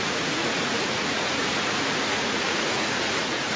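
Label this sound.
waterfall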